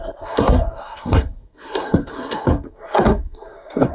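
Kitchen cabinet drawers being pulled open and pushed shut, giving a series of about six sharp knocks spaced under a second apart.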